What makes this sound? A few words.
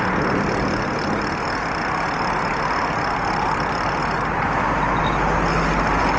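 road traffic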